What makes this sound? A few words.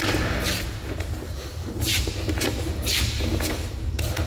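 footsteps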